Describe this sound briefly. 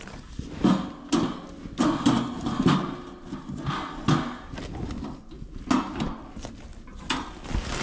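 Repeated metallic clanks and knocks from a small steel tent stove as its door is opened, the firebox loaded, and the door shut again.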